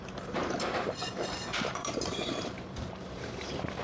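Cold naengmyeon broth sipped from stainless steel bowls, with a couple of light clinks of metal tableware.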